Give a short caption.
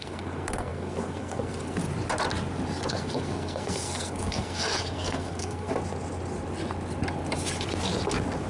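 Gloved hands handling rubber spark plug wires and pressing their boots onto the ignition coil pack: scattered light clicks and knocks with rustling in between.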